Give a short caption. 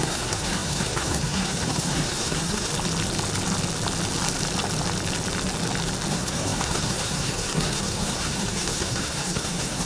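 Steady, even hiss of room tone, with a couple of faint small ticks along the way.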